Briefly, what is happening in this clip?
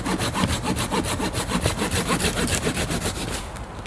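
Silky Gomboy folding pruning saw cutting through a thin standing sapling at its base.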